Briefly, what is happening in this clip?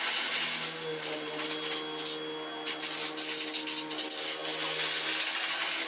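Dirt Devil upright vacuum cleaner running on carpet: a steady motor hum under a rush of air.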